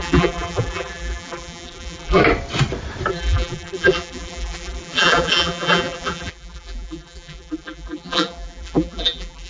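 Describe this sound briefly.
Metal parts clinking and knocking while an aluminium quill guide bracket is fitted to a drill press and its screws are driven with an Allen key: scattered sharp clicks and taps, with a few louder knocks.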